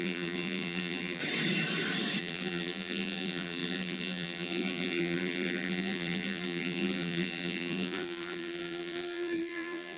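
WD Austerity 2-10-0 steam locomotive standing in steam, giving off a steady rushing hiss. About eight seconds in the sound drops to a softer hiss with a faint steady hum.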